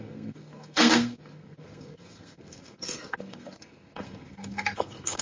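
Hand tools clinking on steel as exhaust manifold nuts are done up: one sharp metallic clank about a second in, another near the middle, and a run of quick wrench clicks near the end.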